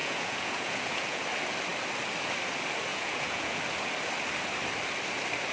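Shallow mountain river rushing over rocks and boulders: a steady rush of white water.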